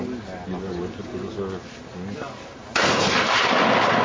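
A shotgun firing once at a trap target about three seconds in, a sharp loud crack followed by about a second of rough noise slowly dying away.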